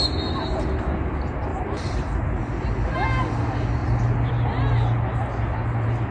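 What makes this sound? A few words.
voices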